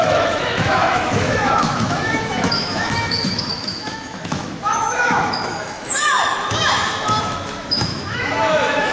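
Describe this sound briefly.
Basketball game sounds in an echoing school gym: the ball bouncing on the hardwood court and voices shouting and calling out throughout.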